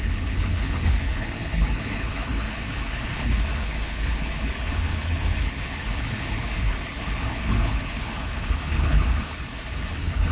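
Low, uneven rumble of a car's engine and running gear heard from inside the cabin.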